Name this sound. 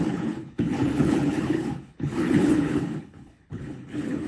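plastic bowl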